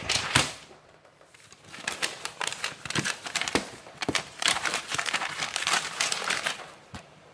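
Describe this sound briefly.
A sheet of paper being handled and folded on a table: rustling and crinkling in irregular spurts.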